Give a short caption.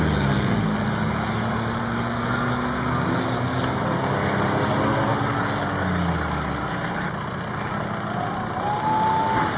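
Two Volkswagen Passats' engines racing each other down a drag strip. They hold steady revs at the line.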